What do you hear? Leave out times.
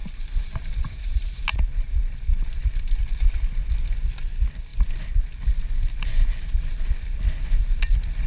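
A mountain bike ridden fast down a rough trail. Wind buffets the action camera's microphone with a steady low rumble, and the bike rattles underneath.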